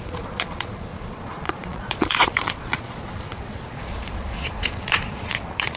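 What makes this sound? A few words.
rustling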